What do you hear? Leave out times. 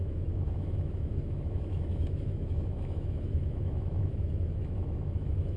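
Motor yacht's engines idling in a steady low rumble with a faint regular pulse.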